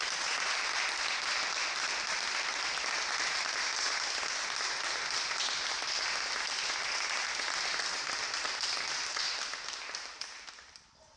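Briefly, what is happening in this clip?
Audience applauding.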